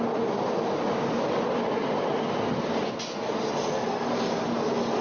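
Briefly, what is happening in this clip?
A Tokaido Shinkansen train pulls into the platform and rolls past close by with a steady rumble and hum.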